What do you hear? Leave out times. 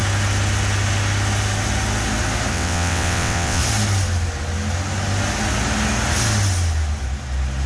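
Freshly rebuilt flathead six of a 1951 Dodge B3B truck, heard from inside the cab, running with its speed rising and falling several times.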